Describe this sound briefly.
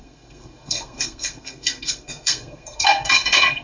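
A utensil clicking lightly against a stainless steel mixing bowl while seasoned bean sprouts are tossed: a quick run of faint clicks.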